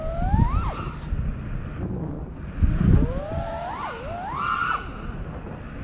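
FPV racing quadcopter's brushless motors whining, the pitch sweeping up and down with the throttle, over a low rush of air. The pitch climbs steadily through the middle, then drops suddenly about five seconds in.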